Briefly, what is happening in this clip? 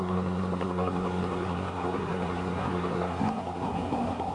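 Scania 164 580's V8 diesel engine running steadily under way at cruising speed, heard from inside the cab as an even low drone.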